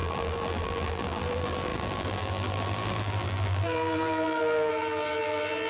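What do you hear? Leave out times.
Indian Railways locomotive horns.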